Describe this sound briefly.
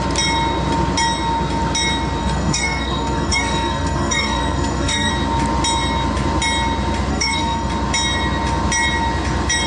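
CSX double-stack freight train passing close at speed, its GE diesel-electric locomotives running under power with the steady rumble of wheels on rail. A steady high-pitched ring carries on throughout.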